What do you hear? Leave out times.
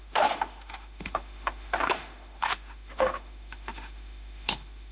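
Bamboo tubes being split by striking a blade with a wooden baton: a long run of sharp cracks and knocks, irregularly spaced. Some come in quick clusters.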